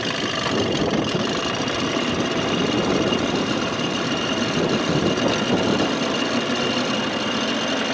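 1987 Johnson 6 hp two-stroke outboard running steadily under way, pushing the boat, fitted with a swapped-in carburettor meant to cure its bogging.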